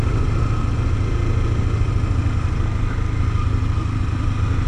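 Sport motorcycle engine running steadily at low speed, with a deep, even drone.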